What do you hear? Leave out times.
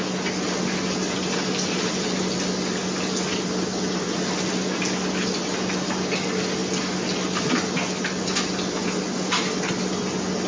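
Breaded chicken pieces frying in oil in a skillet: a steady sizzle, with a few light clicks of a utensil against the pan.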